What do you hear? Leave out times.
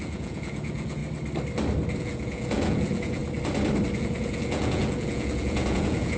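Consul 16 kg top-load washing machine in its spin cycle with a heavy load of rugs.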